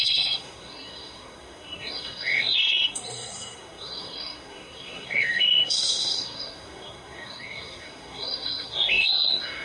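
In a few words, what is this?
bird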